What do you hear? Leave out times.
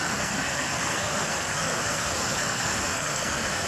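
Steady rush and splash of water from a tiered fountain's central jet and arcing side jets falling into its stepped basin.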